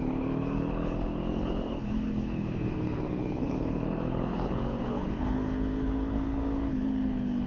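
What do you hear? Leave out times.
Kawasaki Ninja 400 parallel-twin engine running under way, its note rising and falling several times as the throttle is opened and eased.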